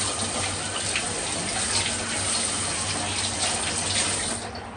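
Kitchen tap running steadily into the sink as a long eggplant is rinsed under it by hand; the water stops shortly before the end.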